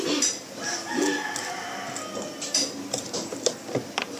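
A rooster crowing, one drawn-out call about a second in, over light clicks and rustles of a cardboard juice carton and a thin stick being handled.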